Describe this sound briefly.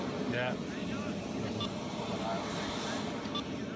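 Skymaster Avanti XXL radio-controlled jet's turbine engine running at power on its takeoff roll: a loud rushing noise with a steady high whine, fading as the jet moves away down the runway.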